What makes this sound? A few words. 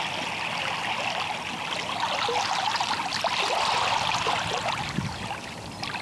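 water ambience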